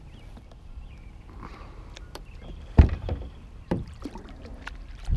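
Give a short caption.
Kayak paddle strokes in calm water: low handling noise.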